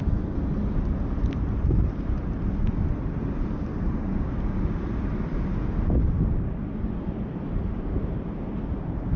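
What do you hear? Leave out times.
Outdoor ambience.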